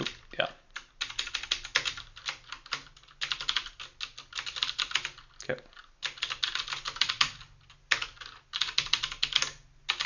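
Computer keyboard typing, fast runs of key clicks broken by short pauses.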